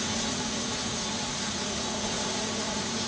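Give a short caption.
Hauser S50L-CNC jig grinder grinding a bore in a steel workpiece: a steady, loud hiss with a thin high whine above it and a low hum in the first part.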